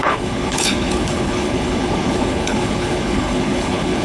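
Tableware clinking: one sharp clink just after the start, then a few faint light clicks, over a low steady hum.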